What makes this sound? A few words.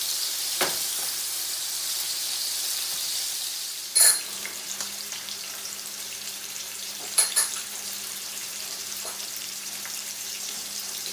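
frying fish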